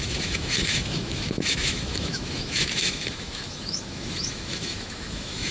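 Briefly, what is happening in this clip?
Fly line being worked by hand on a fly rod.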